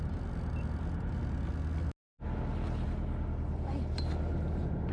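Fishing boat's engine running steadily with a low hum, cut off for a moment about two seconds in.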